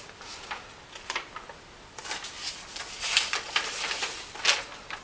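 Sheets of paper being handled and swapped: a series of short, soft rustles and crinkles, more frequent and louder from about two and a half seconds in.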